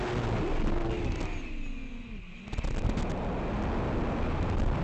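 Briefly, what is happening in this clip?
FPV quadcopter's brushless motors whining in flight over heavy wind rush, the pitch rising and falling with the throttle.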